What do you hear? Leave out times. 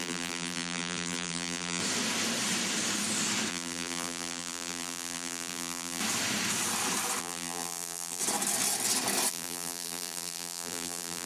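A PKP EU06 electric locomotive hauling a passenger train arrives at the station and passes close by. The locomotive and its coaches run steadily and loudly on the track.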